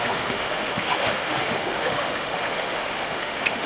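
River water rushing steadily over a shallow, rippling stretch of current.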